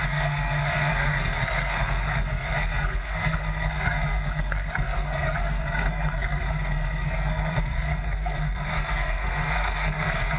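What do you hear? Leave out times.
Sand rail dune buggy engine running while driving fast across the sand, with steady wind rushing over the open cage.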